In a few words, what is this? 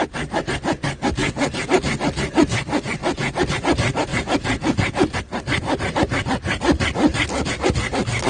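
hand saw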